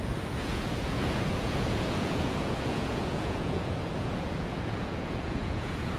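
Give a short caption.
Steady, loud rush of breaking water from an artificial surf pool's waves, swelling and easing a little, with wind buffeting the microphone.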